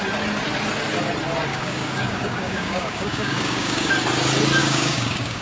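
Indistinct men's voices talking in the street, over the steady noise of a vehicle engine.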